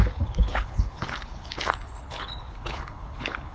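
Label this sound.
footsteps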